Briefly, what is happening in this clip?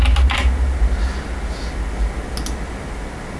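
Typing on a computer keyboard.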